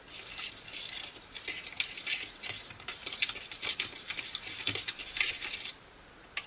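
A small plastic spoon stirring soup powder into a little water in a thin plastic tray, with quick light scrapes and clicks against the tray's sides and bottom. The stirring stops near the end.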